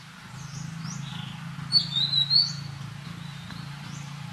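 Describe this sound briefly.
Small bird chirping in quick high notes.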